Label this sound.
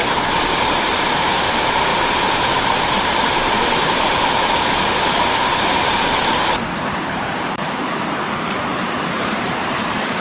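fan, stream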